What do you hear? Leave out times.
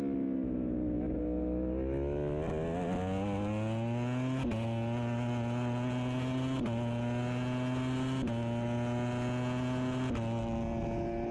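Ducati Panigale V4 R World Superbike's V4 engine at race pace, heard from on board.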